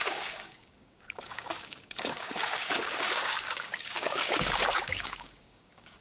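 A hooked bass splashing and thrashing at the water's surface, in a short burst at the start and then a longer stretch of splashing that peaks about four and a half seconds in, as the fish is pulled out of the water.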